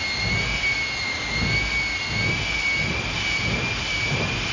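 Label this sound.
jet engine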